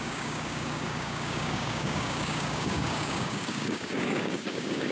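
Canal narrowboat's diesel engine running steadily as the boat passes close by, with some louder, uneven rumbling over the last second or so.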